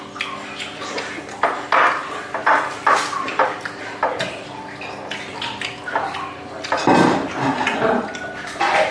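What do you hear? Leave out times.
Plates and utensils clinking and clattering irregularly as people eat at a table, with a few sharper knocks, over a faint steady hum.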